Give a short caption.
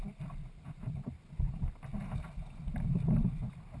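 Water rushing and slapping against the hull of a Hobie Adventure sailing kayak moving under sail through choppy water, with wind buffeting the microphone.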